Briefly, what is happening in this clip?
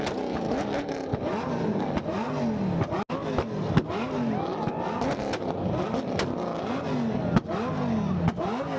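C7 Corvette's V8 being revved over and over in quick blips.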